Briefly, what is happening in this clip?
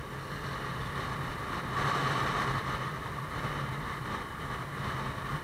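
Motorbike riding at a steady cruise: a low, even engine hum under wind and road noise.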